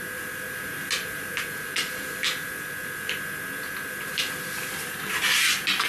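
Wooden backgammon checkers being slid and set down on a wooden board: about six faint, separate clicks. Near the end comes a brief rustle and clatter as a hand sweeps across the board to the dice.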